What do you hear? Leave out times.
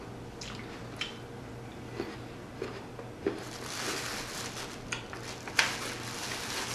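Close-miked chewing of crunchy raw jicama fries.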